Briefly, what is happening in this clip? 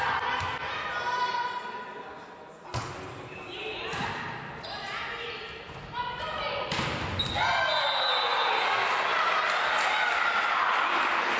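Volleyball players' voices cheering together, echoing in a sports hall.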